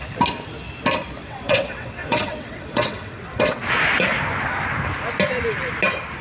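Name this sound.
footsteps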